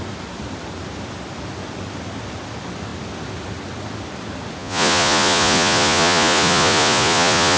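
A steady soft rushing noise, then about five seconds in a sudden cut to the much louder, steady rush of a waterfall pouring into its rock pool.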